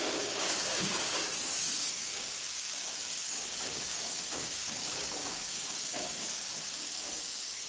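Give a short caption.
Closed-cell spray foam gun hissing steadily as foam is sprayed onto the roof deck between the rafters, with scattered knocks and rustles under it.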